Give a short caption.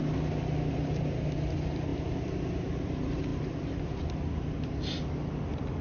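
A motor vehicle engine running as a low steady hum that slowly fades away, like a vehicle moving off.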